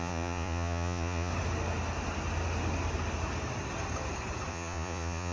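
Diesel engine of a KAMAZ truck crane running as the crane creeps up onto a lowboy trailer: a steady low drone over a wide rushing noise, the drone easing off a little past halfway.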